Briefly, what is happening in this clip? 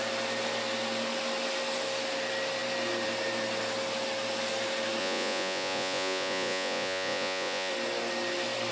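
Festool ETS 125 random orbital sander running against primed drywall with its dust extractor pulling through the hose: a steady whine with one constant tone, and low hum that shifts as the pad is pressed and moved over the wall.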